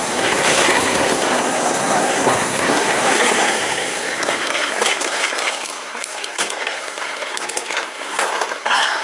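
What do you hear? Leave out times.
Loaded mountain bike rolling over a dirt and gravel trail, heard from a handlebar-mounted camera.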